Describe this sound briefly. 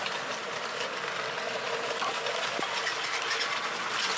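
Model railway train running on the track.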